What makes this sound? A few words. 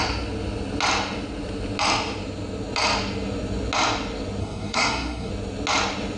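metronome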